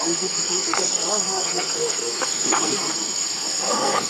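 Steady high-pitched insect chorus, faint, with soft short calls or distant voices murmuring underneath.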